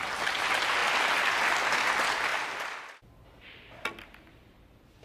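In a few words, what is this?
applause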